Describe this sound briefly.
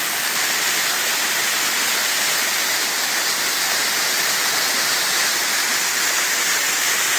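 Small waterfall pouring and splashing over rocks, a loud, steady rush of water heard close up.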